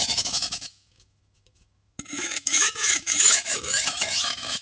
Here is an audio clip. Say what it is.
Sound effects > Objects / House appliances
Nakiri Knife sharpening 01
Subject : Sharpening a knife with a old laguiole sharpening stone (somewhat "knife blade" shaped itself.) Date YMD : 2025 July 20 Location : In a kitchen. Sennheiser MKE600 P48, no filter. Weather : Processing : Trimmed in Audacity. Notes : Recorded for Dare2025-09 Metal Friction series of dares.